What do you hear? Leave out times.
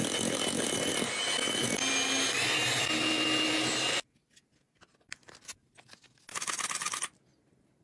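Electric hand mixer running, its beaters whipping egg whites.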